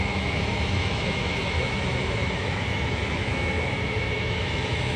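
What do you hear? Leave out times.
Ilyushin Il-76 jet transport taxiing, its turbofan engines running with a steady loud rush and a high whine.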